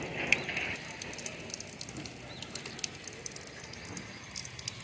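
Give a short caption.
Light pattering of water on a wet tiled floor: scattered small splashes and ticks throughout.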